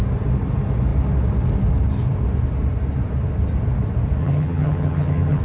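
Steady low road rumble of a car driving, heard inside its cabin: engine and tyre noise.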